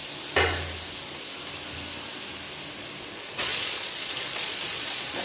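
Food frying in a pan: a steady sizzle with a short clink or scrape about half a second in, the sizzle suddenly growing louder about three and a half seconds in.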